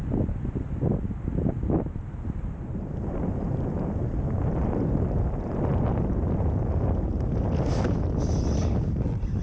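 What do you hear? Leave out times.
Steady, loud wind buffeting the camera microphone.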